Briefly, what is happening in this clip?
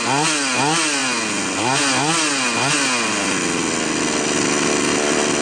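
A 49cc two-stroke pocket bike engine, running free with no load, revved up and down over and over.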